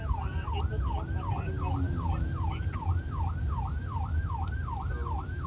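Police car siren on a fast yelp, its pitch sweeping up and down about two and a half times a second, heard from inside the police car over the steady low rumble of the engine and road.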